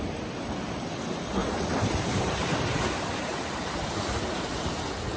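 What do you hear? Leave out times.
Sea surf washing and breaking on a rocky shore, a steady rush of waves.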